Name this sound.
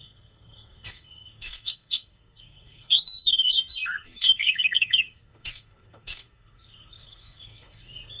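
magpie-robin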